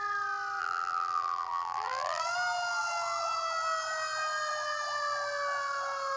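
Fire truck siren wailing, several tones sliding slowly down and up. About two seconds in it rises again and warbles quickly for a few seconds before settling back into a slow wail.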